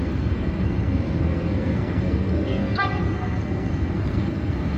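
Steady low rumble with one short, sharp horn toot about three seconds in, from a TCDD passenger train approaching in the distance along the line.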